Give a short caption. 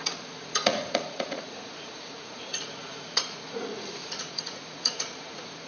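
Steel spanners clinking on a bolt and steel shaft while a locking-sleeve bolt is tightened by hand.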